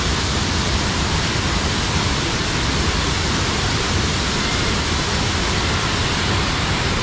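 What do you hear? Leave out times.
Waterfall swollen with monsoon flow, pouring into a rocky plunge pool: a loud, steady rush of falling water.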